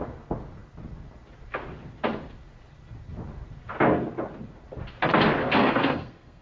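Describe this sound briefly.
Car door of an old wood-bodied station wagon being worked as someone climbs in: a few light knocks.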